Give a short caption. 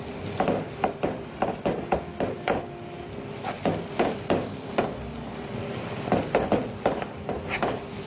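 Metal utensils scraping and knocking irregularly against a nonstick frying pan as sticky glutinous rice is stirred and turned over.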